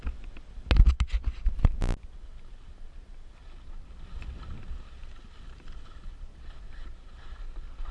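Skis carving turns through wet spring slush, a rough scraping hiss, with wind rumbling on the camera microphone. A quick cluster of sharp clatters and knocks comes about a half to one and a half seconds in.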